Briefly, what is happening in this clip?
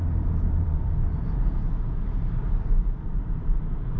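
In-cabin driving noise of a Kia Sorento 1.6 T-GDI four-cylinder petrol hybrid: a steady low rumble of engine and tyres on a wet road.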